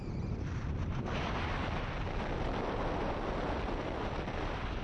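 Wind buffeting the microphone of a camera on a moving car: a loud, steady rush with no engine note standing out, growing stronger a little over a second in.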